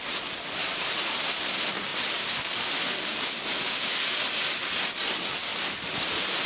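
A thin plastic bag rustling and crinkling as a cloth garment is handled and stuffed into it, with many small crackles throughout.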